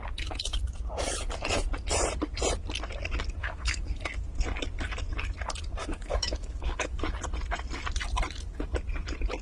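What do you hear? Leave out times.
Close-miked chewing and biting of spicy stir-fried flat noodles and sausage: continuous wet mouth clicks and smacks, with several louder bursts spread through, over a steady low hum.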